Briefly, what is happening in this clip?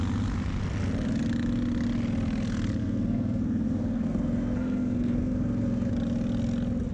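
ATV engine running as the quad is ridden across sand.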